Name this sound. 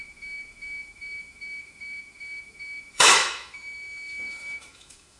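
circuit closing device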